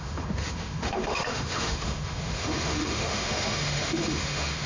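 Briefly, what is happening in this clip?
Wood fire crackling in a brick dome oven, with a long-handled tool scraping and knocking among the burning wood and embers in the oven mouth.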